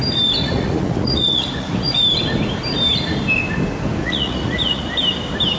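Birds chirping: repeated short high chirps, then a quick series of down-slurred notes about two a second near the end, over a constant low rumble of distant thunder.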